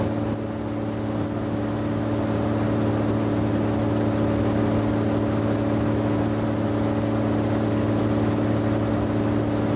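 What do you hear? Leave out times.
Motor river boat's engine running at a steady speed, a constant loud drone with a hiss above it.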